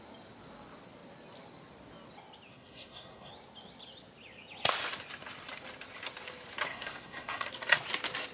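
Small birds chirping, then about five seconds in a single sharp crack from a PCP air rifle shot, followed by several seconds of crackling and rustling of leaves and branches in the canopy.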